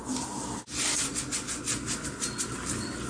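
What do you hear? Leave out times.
Stir-fried eggplant sizzling and crackling in a hot pan over a low steady hum.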